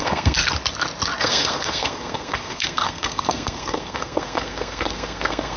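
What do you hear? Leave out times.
Close-miked eating: steady wet chewing and crunching with many small mouth clicks.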